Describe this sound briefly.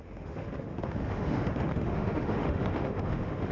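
Heavy wind buffeting the microphone on a jet boat running fast through wind and chop, mixed with the rush of water and spray.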